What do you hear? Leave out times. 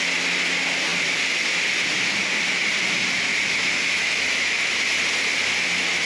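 High-pressure car-wash wand spraying water onto a car body to rinse off soap foam.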